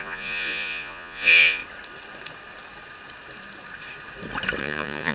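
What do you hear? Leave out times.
Scuba regulator breathing heard underwater.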